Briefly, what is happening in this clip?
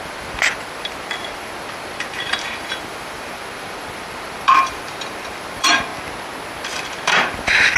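A handful of sharp clicks and clinks as a Defy microwave oven is loaded: the door opened and shut and a wooden clothes peg with a metal spring set down inside.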